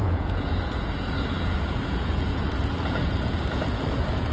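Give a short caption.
Electric commuter train running across a viaduct bridge.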